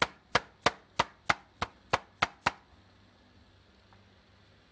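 Meat mallet with a ridged metal head pounding raw chicken pieces on a board to tenderise them: about ten sharp, even blows, roughly three a second, stopping a little under three seconds in.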